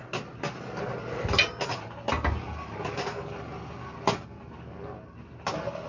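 Two spinning Beyblade Burst tops, Epic Evipero and Lost Luinor, in a plastic Beyblade stadium, clacking against each other and the stadium floor with about a dozen sharp knocks spread unevenly over a faint steady noise; the loudest knock comes about a second in.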